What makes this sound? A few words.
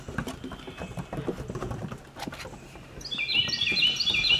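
bird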